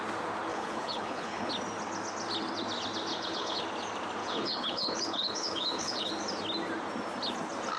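Many small birds chirping and singing over a steady background hiss, with two short, lower calls near the end.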